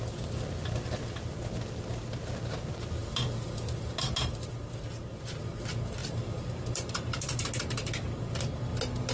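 Spoon knocking and scraping against a metal strainer as boiled rice is tipped into a pot: a few sharp knocks about three and a half seconds in, then a run of light clicks, over a steady low hum.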